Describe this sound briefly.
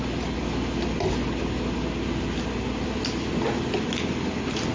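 Close-up chewing of a grilled sandwich, with a few soft mouth clicks over a steady room hum.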